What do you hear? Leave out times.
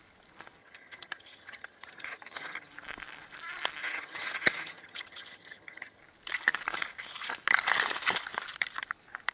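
Wild bees buzzing around a nest.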